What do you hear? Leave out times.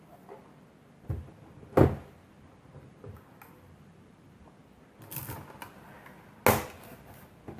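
Hard plastic laptop casing being handled: scattered clicks and knocks as the laptop is turned over on the table and its keyboard is pried loose.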